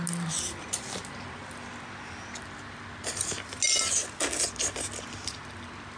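Metal chopsticks clicking against a glass plate of noodles, a few light taps and one loud ringing clink about three and a half seconds in.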